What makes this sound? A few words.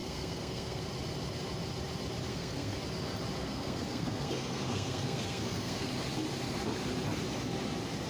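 diesel locomotive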